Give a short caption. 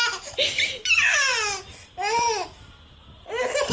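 Baby laughing again and again in high-pitched peals.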